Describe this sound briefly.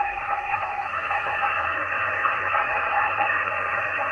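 Morse code (CW) heard through an Icom IC-706MKIIG transceiver on the 27 MHz band: a single beep keyed on and off in dots and dashes, the station 14FRS154 calling CQ DX, over steady band hiss.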